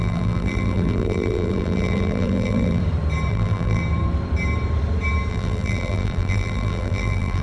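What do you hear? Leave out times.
Diesel locomotive NH&I 2198 moving slowly with its engine drumming low and steady, growing louder as it draws near, while its bell rings on and on.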